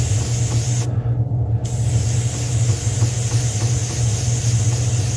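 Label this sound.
airbrush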